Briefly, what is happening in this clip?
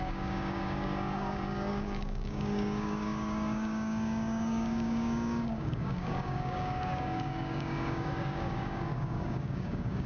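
Peugeot 106 track car's four-cylinder engine with Jenvey throttle bodies, heard from inside the cabin, driven hard on track.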